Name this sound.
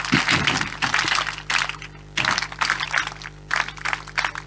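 taps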